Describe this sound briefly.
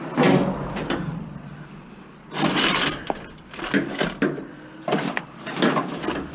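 A heavy sheet-metal appliance being shoved and slid into the back of a minivan: a run of irregular knocks, clunks and scraping of metal against the van's floor and interior.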